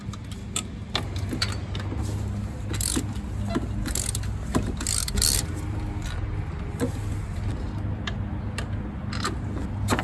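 Ratchet and spark-plug socket clicking and clinking irregularly as a stiff, over-tight spark plug is worked out of the cylinder head of a 1990 Jeep Comanche's six-cylinder engine. A steady low hum runs underneath.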